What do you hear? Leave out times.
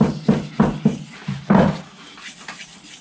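Steel knife blade stroked back and forth on a sharpening whetstone.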